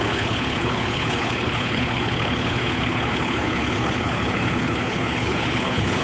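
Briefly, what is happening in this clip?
Diesel engine of a TIL RT740B 40-ton rough-terrain crane running steadily.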